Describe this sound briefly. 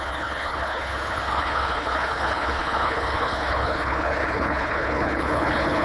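Massey Ferguson 385 tractor's four-cylinder diesel engine running steadily under load while pulling a disc harrow through dry soil.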